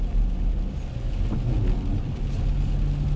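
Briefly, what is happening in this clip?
Steady road noise inside a moving car on a wet highway: a constant low rumble of tyres and engine, with an even hiss from the tyres on the rain-soaked pavement.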